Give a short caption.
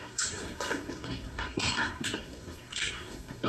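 Soft sounds of two people eating: metal spoons and chopsticks tapping and scraping ceramic bowls, with slurping and chewing.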